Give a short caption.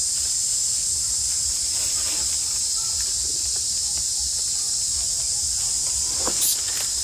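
Steady high-pitched drone of insects in the surrounding forest, with scattered light rustles and clicks from dry leaf litter.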